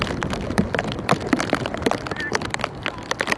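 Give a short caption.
Outdoor football training-ground ambience of players warming up: a string of irregular sharp clicks and knocks over a faint background.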